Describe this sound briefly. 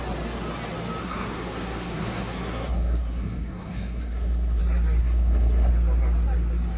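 Hankyu commuter train.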